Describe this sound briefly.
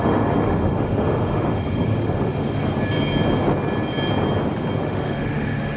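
A loud, steady engine drone: a low hum with several high, steady whining tones over a rough rumble.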